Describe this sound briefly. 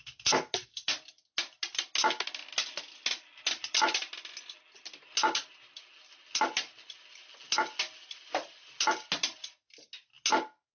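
3D-printed all-plastic disc shooter firing repeatedly: a few light clicks while it is loaded.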